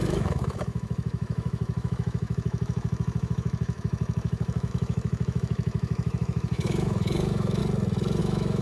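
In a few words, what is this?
ATV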